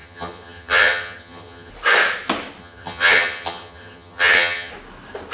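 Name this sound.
breathing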